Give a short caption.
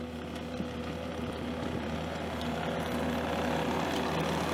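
Four-cylinder turbo diesel (Kubota V3800) of a 2009 Bobcat T320 track loader running steadily.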